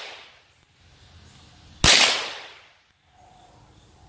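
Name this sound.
rifle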